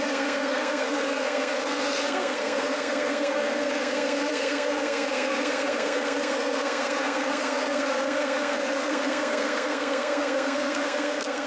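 A swarm of honey bees buzzing loudly and steadily around their nest, dug open in the ground with its combs exposed; the colony is disturbed as the honeycomb is cut out.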